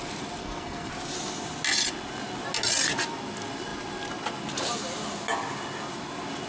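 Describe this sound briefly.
A steel ladle stirs and scrapes a large steel wok of mushroom-and-shallot sauce simmering in oil. Irregular sharp clanks and short scrapes of metal on metal sound over a steady sizzle.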